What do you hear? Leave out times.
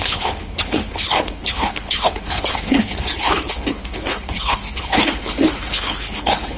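Crushed ice being bitten and chewed, picked up close by a clip-on microphone.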